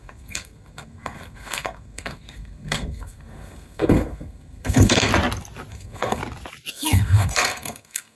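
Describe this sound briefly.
Small items being handled and packed into a black fabric handbag: rustling of fabric and packaging with scattered clicks and taps, and a few louder knocks as things go in.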